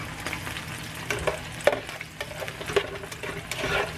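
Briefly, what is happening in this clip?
Salmon fillet searing in oil in a nonstick skillet.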